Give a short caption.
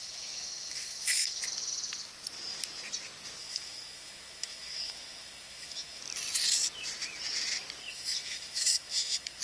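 Scissors cutting leather: irregular snips as a scrap of leather is trimmed square, with three sharp, louder clicks of the blades spread through.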